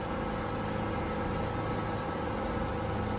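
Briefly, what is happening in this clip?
Motorboat under way: a steady engine drone with the rush of wake and spray along the hull.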